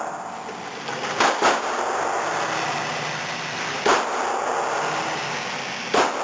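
Gunshots in an indoor shooting range: four sharp reports, two in quick succession about one and a half seconds in, then single shots about two seconds apart, each with a hard echo off the range walls. A loud steady noise fills the gaps between shots.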